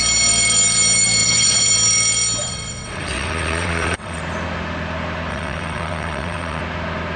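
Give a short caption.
Miniature ride train running on its track, heard from on board.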